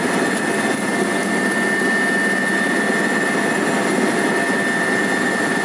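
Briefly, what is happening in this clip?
Helicopter cabin noise in flight: steady engine and rotor noise with a constant high-pitched whine, heard from inside the cabin.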